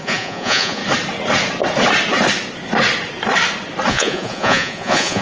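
Footsteps on a forest floor, a person walking at a steady pace, about two steps a second, with a few sharp small clicks among them.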